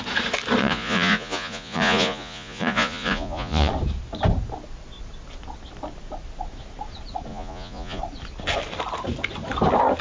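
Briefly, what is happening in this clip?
Chickens clucking while they crowd round and feed, with scattered short clicks and knocks.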